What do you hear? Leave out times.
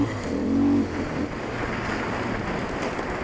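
Dirt bike engine running under way, its pitch rising and falling repeatedly as the rider opens and closes the throttle.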